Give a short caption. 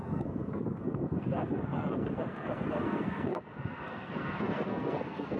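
Airbus BelugaXL's twin Rolls-Royce Trent 700 turbofans on landing approach. The jet noise swells to its loudest.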